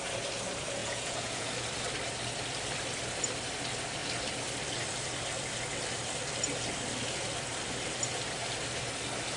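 Steady hiss of background noise with a low hum underneath and a few faint clicks.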